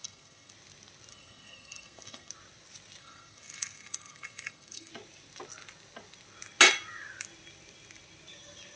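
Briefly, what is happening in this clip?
Paniyaram frying in oil in the wells of a paniyaram pan, with a light sizzle and scattered small clicks and scrapes as a wooden skewer turns the balls against the metal.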